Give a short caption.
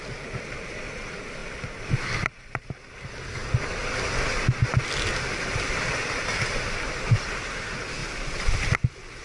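Breaking surf whitewater rushing and hissing around a kayak riding the foam, the wash swelling and easing, with repeated sharp splashes as spray and water hit the kayak and the camera.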